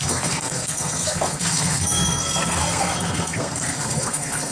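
Water spraying steadily from a handheld shower head. A short high-pitched squeak comes about one and a half seconds in.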